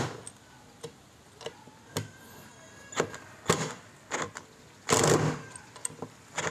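Ingco S12 (CIRLI1201) 12 V cordless impact driver run in reverse in several short bursts of hammering on a 3-inch wood screw that will not back out: the tool lacks the torque to remove it.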